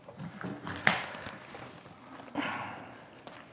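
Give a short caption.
Scattered handling noises as hands work structural wire through pine branches: sharp little clicks, brief scrapes and rustles of needles, irregularly spaced.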